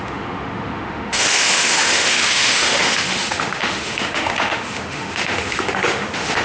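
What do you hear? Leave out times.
Rustling and crackling as a large fabric laundry bag is unfolded and handled.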